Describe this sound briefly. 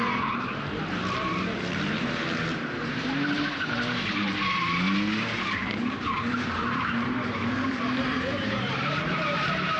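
Drift cars sliding with their tyres squealing, engines revving up and dropping back again and again as they are held sideways through the turns.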